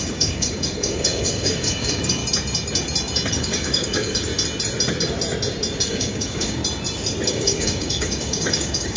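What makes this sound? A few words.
freight train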